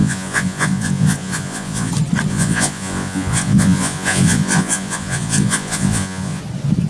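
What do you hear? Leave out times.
Wooden pestle pounding in a small wooden mortar.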